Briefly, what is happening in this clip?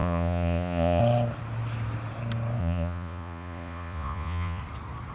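Mk4 Volkswagen Golf driven hard through an autocross cone course, its engine revving up and falling back again and again with the throttle.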